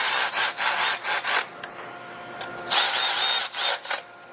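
Hand-held power tool running in bursts as it tightens mounting bolts: one longer run with quick dips, a pause of about a second, then a shorter run with a thin whine and a couple of quick blips.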